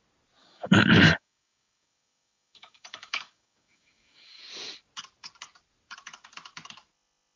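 Typing on a computer keyboard in short bursts of keystrokes, after one short loud noise about a second in.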